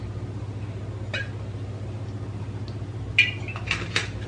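A steady low hum, with a faint tap a little over a second in and a few light clicks and a short ringing tick near the end as an oil bottle is handled over a glass mixing bowl.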